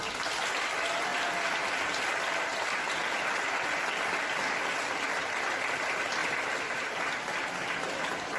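Audience applauding in a steady round of clapping.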